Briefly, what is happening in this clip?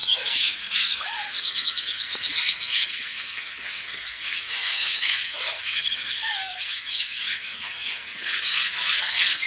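A dense, continuous chorus of many caged birds chirping and squawking at once.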